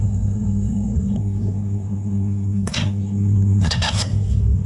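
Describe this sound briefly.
Scattered sharp clicks and light taps of small hard parts being handled.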